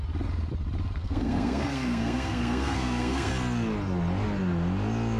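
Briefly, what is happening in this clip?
Quad (ATV) engine running low.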